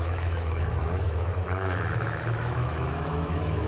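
Several demolition derby cars' engines running and revving together, with the revs rising and falling about two seconds in.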